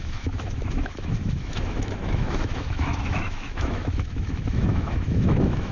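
Downhill mountain bike rolling fast over loose volcanic rock and scree: tyres crunching on stones and the bike rattling with many small knocks, under a steady rumble of wind buffeting the microphone.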